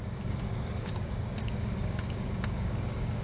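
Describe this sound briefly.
Young chicks peeping, with rapid short chirps and scattered sharp clicks.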